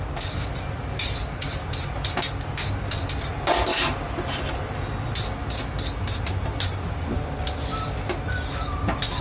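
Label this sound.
vegetable peeler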